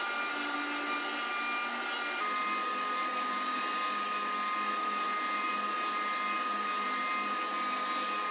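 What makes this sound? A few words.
table saw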